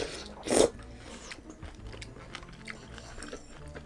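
A person eating miso soup: a short slurp of soup greens just under a second in, then quiet chewing with small scattered clicks.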